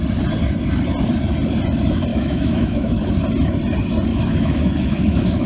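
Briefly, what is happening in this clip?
Freight train cars, mostly covered hoppers, rolling past: a steady low rumble of steel wheels on rail. It is heard through a heavy wind-reduction filter that muffles and distorts it.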